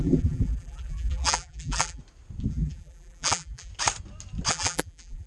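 Airsoft gun shots: a string of sharp single cracks at uneven intervals, about eight of them from about one and a half seconds in, some in quick pairs. A low rumble of movement comes in the first half second.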